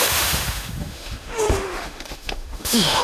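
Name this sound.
fish splashing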